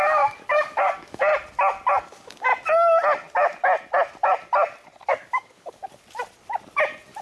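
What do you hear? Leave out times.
Beagles baying on a rabbit's track.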